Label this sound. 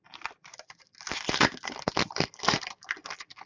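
foil card pack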